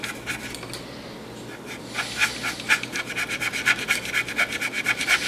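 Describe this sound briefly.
Small paintbrush scrubbing back and forth on a painted model aircraft wing, blending in a spot of yellow ochre oil paint.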